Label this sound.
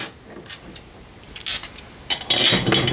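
power driver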